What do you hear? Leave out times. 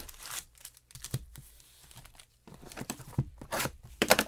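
Foil trading-card pack wrappers (2015 Panini Prizm football) tearing and crinkling as hands open packs and handle the cards, an irregular run of crackling noises.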